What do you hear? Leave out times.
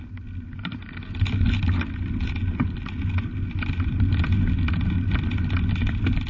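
Bicycle ridden fast over a woodland dirt trail: a steady low rumble from the tyres and frame on the rough ground, with frequent knocks and rattles over bumps.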